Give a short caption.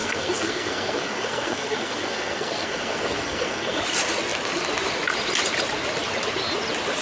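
Low, steady trickle of a small stream, with scattered small splashes as a dog steps and wades through the shallow water.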